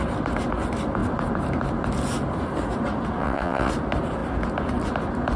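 An Apple Pencil-style stylus tip tapping and writing on an iPad's glass screen: a dozen or so irregular, sharp light ticks over faint steady room noise.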